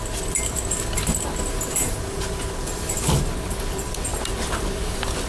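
Several people walking in and moving about a room: footsteps and bag movement with scattered light clicks and jingling, and one louder knock about three seconds in.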